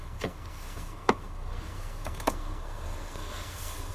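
Four short, sharp clicks and taps over a low steady hum, the loudest about a second in: tools and small screws being handled while the screws come out of a motorcycle's radiator shroud.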